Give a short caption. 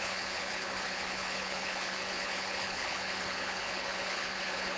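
Countertop blender running at a steady speed, its motor hum and the churning contents loud and even, as it purées raw vegetables and water into a smooth liquid.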